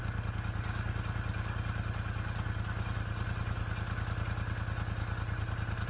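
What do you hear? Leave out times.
Polaris Sportsman 850 XP ATV's twin-cylinder engine idling steadily.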